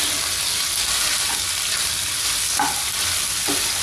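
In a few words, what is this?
frying food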